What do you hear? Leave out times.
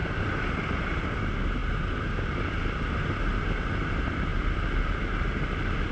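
Freefall wind roaring over a helmet-mounted camera's microphone, loud and steady.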